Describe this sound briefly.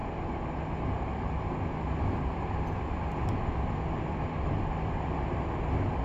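Kobe Municipal Subway 6000-series train running through a tunnel, heard from inside the car.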